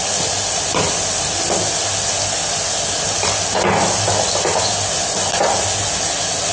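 Sliced onions frying in hot oil: a steady sizzle with a few sharp clicks, the loudest about three and a half seconds in.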